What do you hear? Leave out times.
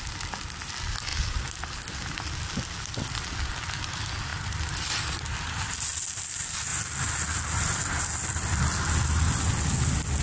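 Eggs, sausage slices and vegetables sizzling in a frying pan over a wood fire: a steady high hiss with scattered small crackles.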